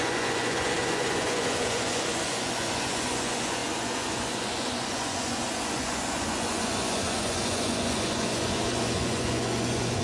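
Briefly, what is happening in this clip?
The two 24-volt electric fans of a homemade waste oil burner run steadily: one blows air into the burner barrel and the other blows the heat out. Together they make a whirring rush of air over a steady hum, and they are a bit noisy.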